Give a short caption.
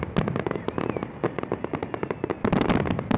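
Fireworks display.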